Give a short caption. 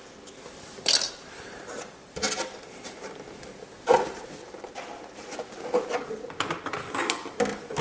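A clear plastic RC car body being trimmed with scissors and handled: irregular snips, crackles and flexing clicks of the thin plastic sheet, over a faint steady hum.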